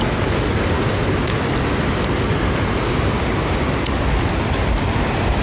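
Steady rushing of a mountain river, with a couple of light clicks.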